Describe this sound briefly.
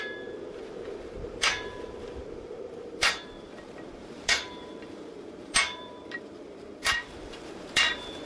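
Hammer blows on a hot-cut chisel held against a red-hot iron blade on a swage block, splitting the edge to take the steel core.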